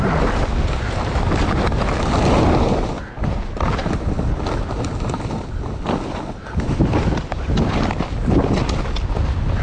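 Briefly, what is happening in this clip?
Wind rushing over the microphone of a skier's camera during a fast downhill run, mixed with skis hissing and scraping through snow. The rush steadies and dips briefly a few times, with the turns.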